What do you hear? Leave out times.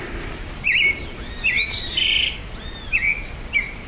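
Several birds calling faintly: short chirps and repeated arching whistled notes over a steady background hiss of open countryside.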